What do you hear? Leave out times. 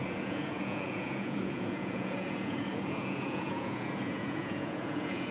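1:16 radio-controlled Kirovets K-700 model tractor running while pulling a cultivator: a steady mechanical drone with a few brief high squealing glides, over the constant din of an exhibition hall.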